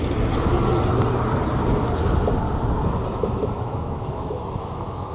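Road traffic passing on the bridge roadway: a steady low rumble of vehicles that swells early and slowly fades away.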